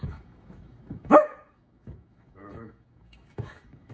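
Small curly-coated dog barking: one loud, sharp bark about one and a half seconds in, then a few quieter barks.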